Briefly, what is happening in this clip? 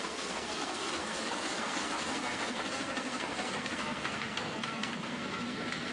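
A model railway train, a steam locomotive hauling coaches, running along the track. It is a steady rumble of wheels and motor that grows louder as the train comes past.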